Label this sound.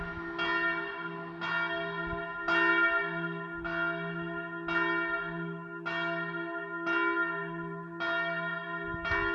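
church bell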